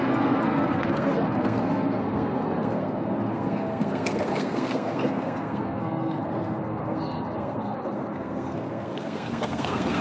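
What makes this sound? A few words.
waves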